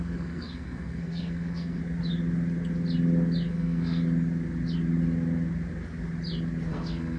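A bird chirping over and over, short falling chirps about two a second with a brief pause in the middle, over a steady low hum. A couple of clicks near the end.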